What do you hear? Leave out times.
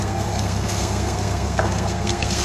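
Rice being stirred and tossed in a wok with a wooden spatula, sizzling faintly in oil, with scattered sharp clicks of the spatula on the pan, two of them louder. A steady low hum runs underneath.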